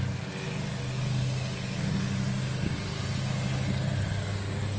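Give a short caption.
A steady low motor hum, like an engine running, wavering slightly in strength, with a faint high steady tone above it.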